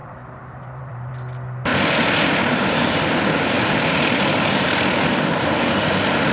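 Tupolev Tu-95's four Kuznetsov NK-12 turboprops with contra-rotating propellers: first a steady low drone from the aircraft at a distance. About one and a half seconds in, this changes abruptly to a much louder, dense propeller and engine roar as the bomber taxis close by.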